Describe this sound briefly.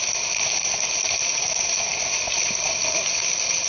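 Underwater ambience picked up by a camera in its housing.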